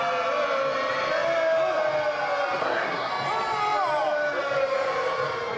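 Voices holding one long drawn-out note that slowly falls in pitch and ends about five seconds in, with a shorter wavering voice rising and falling over it near the middle.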